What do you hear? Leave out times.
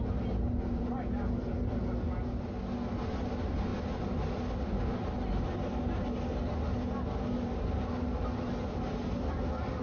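Rack-railway steam locomotive propelling a passenger carriage uphill, heard from inside the carriage: a steady, loud run of engine beats and running-gear clatter, with the carriage rattling along.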